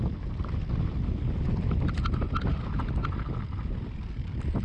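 Wind buffeting the microphone as a mountain bike rolls fast down a rough stony dirt track, with a steady low rumble. The bike clicks and clatters over stones, most busily between about one and a half and two and a half seconds in and again near the end.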